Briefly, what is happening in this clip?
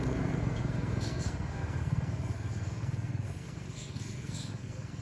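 A motor vehicle's engine, most likely a passing motorcycle, running with a low hum.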